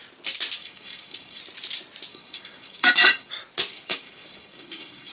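Metal pot lid knocking and clinking against a cooking pot: a few sharp metallic knocks, the loudest about three seconds in, ringing briefly.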